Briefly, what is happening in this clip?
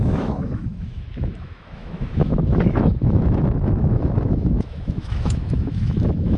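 Wind gusting on the microphone, with crunching and clinking of loose slate stones underfoot as someone scrambles over rocks.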